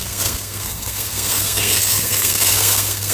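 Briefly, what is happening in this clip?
Thin plastic carrier bag rustling and crinkling as it is handled and opened.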